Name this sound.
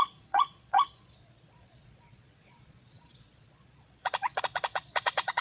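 rail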